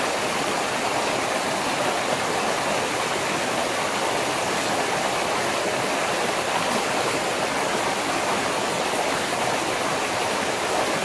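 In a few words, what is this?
stream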